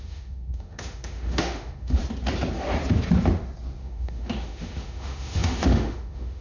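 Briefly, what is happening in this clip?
A large cardboard box being handled and opened on a countertop: cardboard scraping and rubbing with a few dull thumps.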